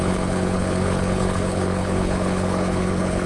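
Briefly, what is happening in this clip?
Yamaha XSR 155's single-cylinder engine and exhaust running steadily while the motorcycle cruises along.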